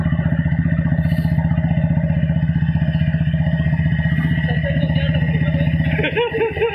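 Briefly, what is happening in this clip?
Royal Enfield Bullet 350's single-cylinder engine running steadily at cruising speed, its exhaust pulsing in an even, rapid beat, heard from the rider's seat.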